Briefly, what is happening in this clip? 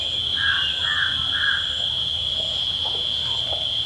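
A steady, high-pitched insect drone. Over it a bird calls in runs of short repeated notes.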